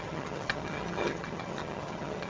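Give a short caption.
Volvo FH lorry's diesel engine running steadily at low speed, heard from inside the cab, with scattered knocks and rattles as the heavily loaded truck bumps along a rough lane.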